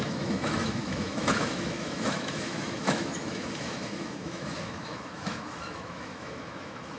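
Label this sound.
freight train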